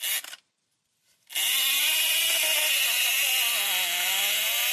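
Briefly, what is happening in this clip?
Half-inch hammer drill with an 18-inch masonry bit boring into soil, its motor pitch dipping and rising as the bit loads up in the dirt.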